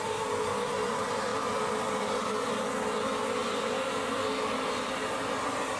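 Vapor blasting cabinet running: the nozzle jets compressed air and a water-and-abrasive slurry onto an aluminum motorcycle rear hub, a loud steady hiss with a constant hum underneath.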